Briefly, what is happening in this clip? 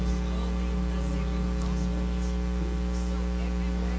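Steady electrical mains hum on the audio feed, with faint scattered sounds of people stirring.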